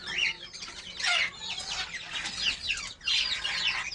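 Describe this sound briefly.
Chickens clucking among a dense chatter of short, high chirping bird calls, with now and then a flutter of wings.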